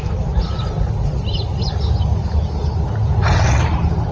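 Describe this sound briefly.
Outdoor low rumble of wind on the microphone.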